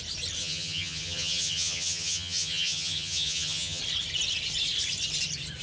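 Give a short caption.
A large colony of budgerigars chattering and chirping all at once, a steady unbroken chorus of many birds.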